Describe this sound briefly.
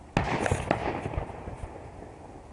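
Aerial fireworks bursting.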